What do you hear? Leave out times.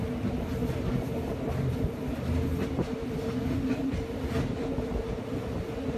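Red Rhaetian Railway electric train running past with a steady hum and rumble.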